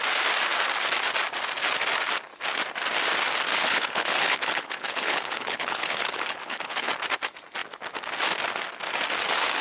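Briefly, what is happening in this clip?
Bicycle tyres rolling over grass and a dirt track.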